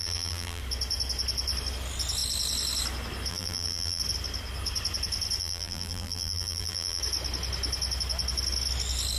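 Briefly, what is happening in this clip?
Night insects, crickets, chirping in steady, evenly spaced high pulses.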